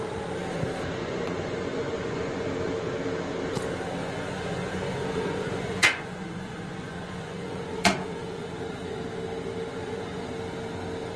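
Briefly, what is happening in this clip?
Steady ventilation hum inside an M7 railcar restroom.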